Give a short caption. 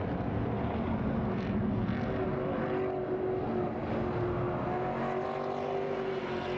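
Engines of a field of race trucks running laps together, a steady loud din that swells as trucks pass.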